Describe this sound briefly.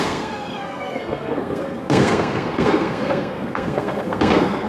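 Fireworks going off.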